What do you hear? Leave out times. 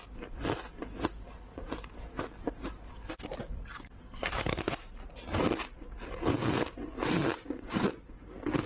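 Dry, crumbly "buckwheat" ice being bitten and chewed: a dense, irregular run of brittle crunches.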